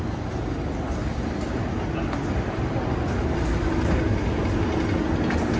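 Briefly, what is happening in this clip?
A vehicle engine's low rumble with a steady hum, growing gradually louder.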